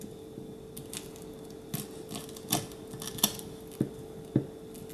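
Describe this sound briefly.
Miniature knife slicing through a small deep-fried, breadcrumb-coated pork cutlet: crisp crunching of the fried crust in several bursts of crackles.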